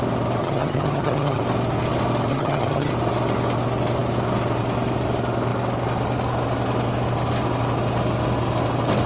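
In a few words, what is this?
vacuum pump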